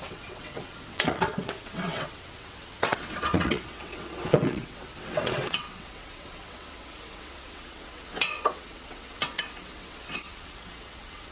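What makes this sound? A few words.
angle grinder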